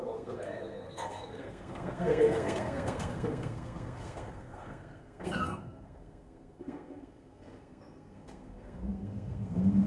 Milano, Italy - Entering the offices
entering the Offices: from street, into the main hall, crossing the cafeteria, and then into the elevators
November 2012